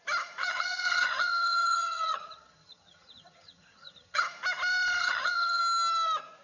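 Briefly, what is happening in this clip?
Rooster crowing loudly.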